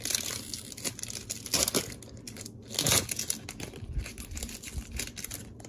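Plastic wrapper of a Topps 2021 Series 2 baseball card pack crinkling and tearing as it is opened by hand, in irregular rustles with louder crackles about two and a half and nearly three seconds in.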